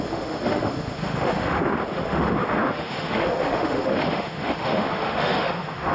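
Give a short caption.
Wind buffeting the microphone: a gusty rushing noise that swells and falls.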